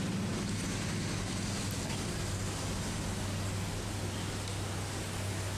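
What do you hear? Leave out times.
Steady low mechanical hum with a constant background rumble, like a running air conditioner or fan.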